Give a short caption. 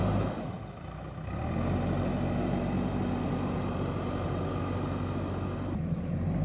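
Diesel engine of a JCB 3DX Super backhoe loader running under load as the machine works and drives over loose earth, its note rising and falling.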